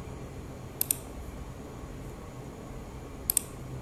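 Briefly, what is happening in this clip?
Computer mouse clicks.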